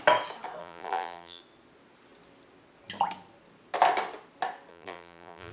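Kitchenware being handled at a drip coffee maker: a string of sharp clinks and knocks, some with a brief ring like glass or ceramic. They come in two clusters, one at the start and another about three to five seconds in.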